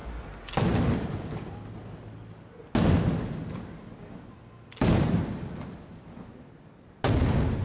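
Aerial firework shells bursting: a low thump just as it begins, then four loud, sharp bangs about two seconds apart, each followed by a long echoing tail.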